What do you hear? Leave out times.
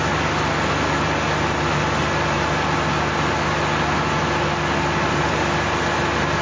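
Fire-truck engines running steadily, a constant hum with a rushing hiss over it.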